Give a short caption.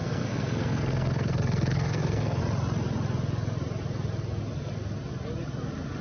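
Motor vehicle engines running steadily, growing louder a few times as vehicles pass by.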